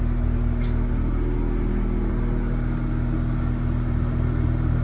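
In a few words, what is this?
machine hum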